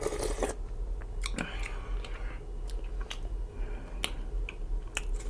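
Close-miked chewing of a mouthful of borscht and black bread, with scattered sharp mouth clicks and smacks.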